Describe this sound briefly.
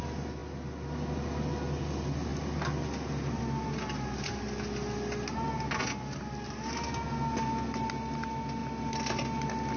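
Case 81P hydraulic excavator working under load, its engine running with a steady high whine, while its riddle bucket rips out a tree stump, roots and wood cracking and snapping several times.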